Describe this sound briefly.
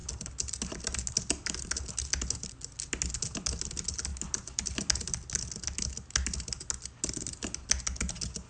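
Continuous typing on an Apple keyboard.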